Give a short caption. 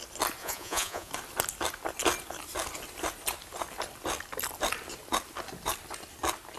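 Close-miked eating by two people having grilled fish and kimchi: chewing and biting, with many small irregular clicks and taps of chopsticks against the dishes.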